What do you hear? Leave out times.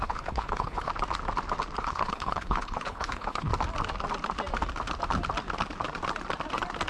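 Hooves of many ridden horses clip-clopping on an asphalt road, a fast, continuous patter of overlapping hoofbeats.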